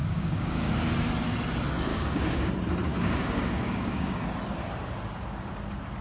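A heavy road vehicle's engine rumbling as it passes, swelling between about a half and three and a half seconds in and then fading, with a faint high whine gliding down at its loudest.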